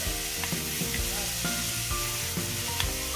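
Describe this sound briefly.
Sliced onions and green chillies sizzling in hot oil in a metal kadai, stirred with a wooden spoon that now and then scrapes and taps against the pan.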